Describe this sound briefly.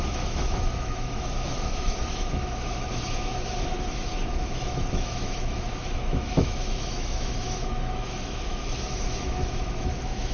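Interior of an R179 subway car running between stations: a continuous rumble of wheels on rail under a steady, slowly shifting whine, with occasional knocks from the track.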